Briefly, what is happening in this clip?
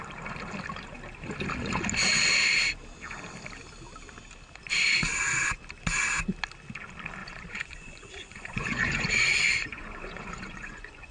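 Scuba diver breathing underwater through an open-circuit regulator.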